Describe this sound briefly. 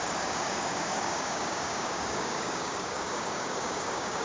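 Steady rush of falling water from a waterfall and its rocky cascades, a continuous noise without breaks.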